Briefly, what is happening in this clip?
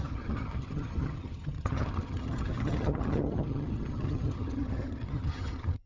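Wind rushing over the microphone of a camera on a mountain bike ridden fast down a dirt trail, with the rattle of the bike over the ground and a couple of sharp knocks.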